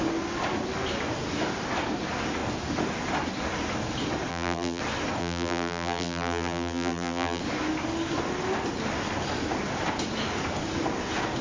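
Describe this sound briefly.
PS Waverley's three-cylinder triple-expansion diagonal steam engine running, a steady mechanical clatter of cranks and rods turning.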